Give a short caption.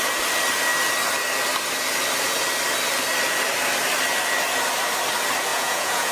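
Handheld hair dryer blowing steadily on a dog's coat, a constant rushing of air with a thin steady whine on top.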